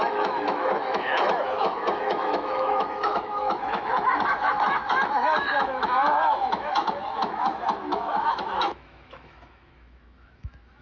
Sound effects > Human sounds and actions
birthday party recording interaction.
people, birthday